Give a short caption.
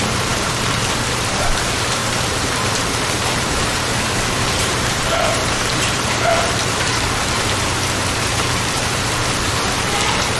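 Steady rain falling onto shallow water, an even patter with single drops plinking on the surface.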